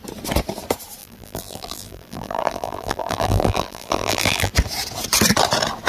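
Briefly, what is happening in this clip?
Paperboard perfume box being opened by hand: cardboard flaps scraping and rustling with sharp clicks as the bottle is worked out of its cardboard insert.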